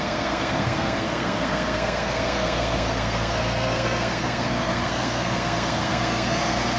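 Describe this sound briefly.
Diesel engine of a JCB tracked excavator running steadily under hydraulic load as the machine swings and works its boom.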